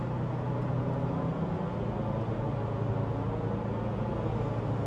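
Subaru Crosstrek's flat-four engine and road noise heard from inside the cabin: a steady low drone while the car accelerates slowly under full throttle, its throttle response dulled by a throttle controller in Eco mode.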